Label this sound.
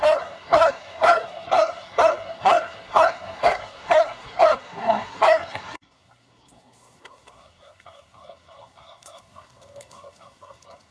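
dog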